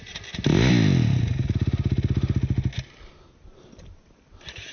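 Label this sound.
motorcycle engine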